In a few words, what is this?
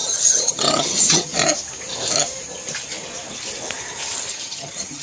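pig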